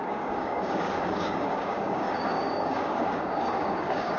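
Munich P-series tram running on street track, heard from inside the car: a steady rumble of wheels and running gear. Thin high-pitched tones join about halfway through, and there is a brief louder noise near the end.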